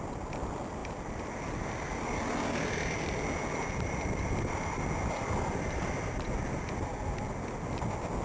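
Wind buffeting the microphone of a camera on a moving bicycle, with road rumble throughout. About two and a half seconds in it grows louder as a motor scooter passes, leaving a steady high whine, and a few sharp knocks follow.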